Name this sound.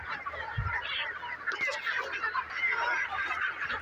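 chicken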